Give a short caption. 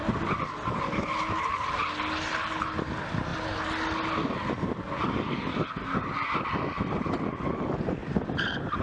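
Car engine held at high revs while the tyres skid and squeal through a drift and a smoky burnout on concrete.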